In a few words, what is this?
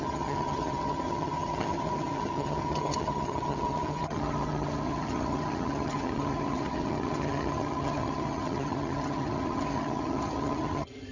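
welder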